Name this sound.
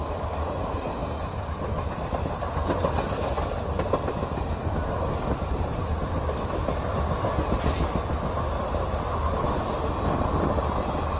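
train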